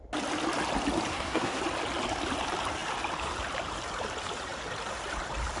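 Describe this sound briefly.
A shallow stream of water trickling and running over stones in a rocky channel.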